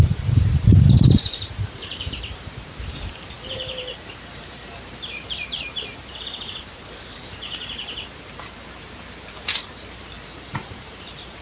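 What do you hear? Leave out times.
Small songbirds singing in spring.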